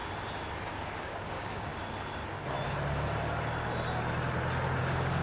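Steady rushing noise of a forest fire burning. A little over two seconds in, a large vehicle's engine starts to be heard idling with a steady low hum, and the sound grows louder.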